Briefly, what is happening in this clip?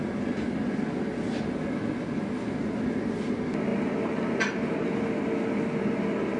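Gas forge burners running with a steady low roar, with a few light metal clicks.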